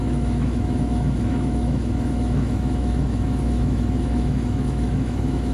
Sound effects > Other mechanisms, engines, machines
MOTRSrvo-Samsung Galaxy Smartphone, CU Servo Motor, Desk, Raise Nicholas Judy TDC
A desk servo motor raising.
desk, motor, Phone-recording, raise, servo